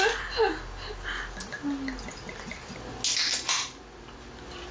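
A beer can being opened: the pull tab cracks and the can gives a short hiss about three seconds in. Before that come light clinks of a glass bottle and tableware being handled.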